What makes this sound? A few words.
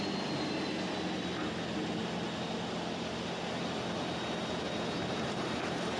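train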